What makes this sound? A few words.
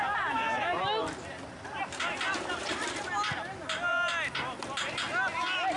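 crowd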